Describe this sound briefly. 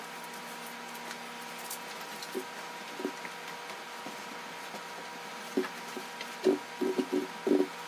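Cloth wiping and rubbing over a gas stovetop's enamel surface and grates, giving clusters of short squeaks.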